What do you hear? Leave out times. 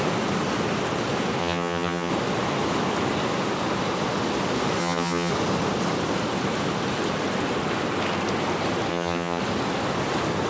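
Mediterranean surf breaking and washing over a rocky shore: a steady, unbroken rushing of waves with no distinct lulls.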